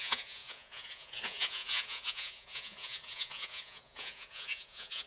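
Gloved hands rubbing and scraping at a metal nail-file board, a quick irregular run of dry, scratchy strokes with a brief pause about three and a half seconds in, as the board is readied for a new adhesive abrasive strip.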